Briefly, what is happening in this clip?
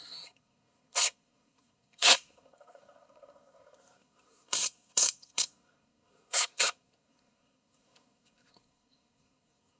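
Clicks and knocks of a Bauer cordless drill being handled while a drill bit is fitted into its keyless chuck.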